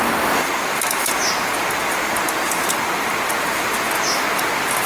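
Steady outdoor rushing noise, with a quick cluster of sharp clicks and taps about a second in and two short, high, falling chirps from a small bird.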